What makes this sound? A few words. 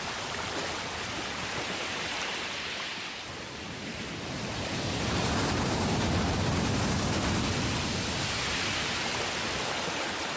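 waves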